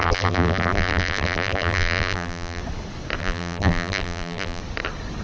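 Splashing with rapid knocking and clatter for about two and a half seconds, then it drops to quieter sea noise with a few scattered knocks: a freshly caught tuna being handled aboard a small fishing boat.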